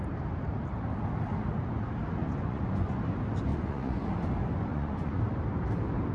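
Steady road-traffic noise, a continuous low rumble of passing vehicles.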